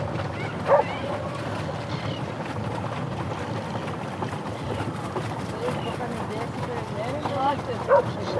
Nida, Lithuania - End of the middle peer
Recordist: Anita Černá.
Description: Recorded at the end of the peer on a sunny day. People on a boat talking, dog barking, water, birds and the sound of a boat floating. Recorded with ZOOM H2N Handy Recorder.